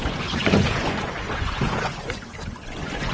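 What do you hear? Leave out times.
Rowing shell being sculled, water rushing along the hull.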